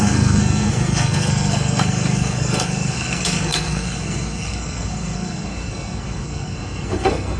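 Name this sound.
hum and clinks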